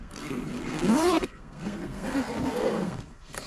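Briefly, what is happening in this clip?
Zipper of a hard-shell camera backpack being pulled open in two long rasping runs.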